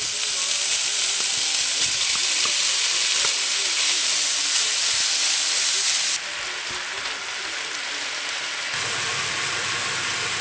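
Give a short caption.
Diced bacon sizzling loudly as it fries in a hot nonstick pan, stirred with a wooden spatula.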